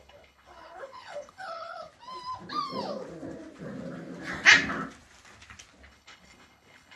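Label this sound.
puppy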